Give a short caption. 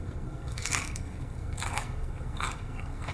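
A person chewing and biting crunchy fried fast food close to the microphone: a run of small crisp crunches.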